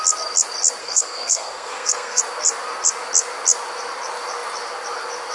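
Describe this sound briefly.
Summer night insects: a steady high trill underneath.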